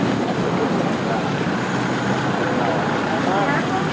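Steady outdoor street noise, like traffic in the town, with faint distant voices now and then.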